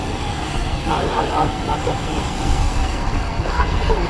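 Steady wind rumble on the microphone while riding, with faint voices talking in the background.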